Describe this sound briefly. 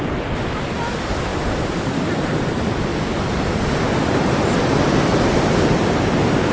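Ocean surf breaking on a sandy beach.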